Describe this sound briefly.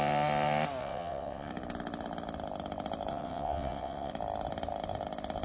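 Chainsaw running up in the tree. It runs at a low, steady note.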